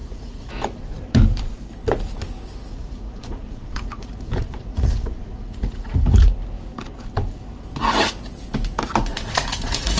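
Sealed cardboard sports-card hobby boxes handled on a table: a few thumps and taps, the firmest about one and a half seconds in. Near the end, cellophane shrink wrap crinkles and tears as it is pulled off a box.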